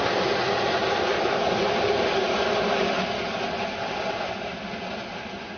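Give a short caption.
SU42 diesel locomotive hauling a short passenger train past at close range.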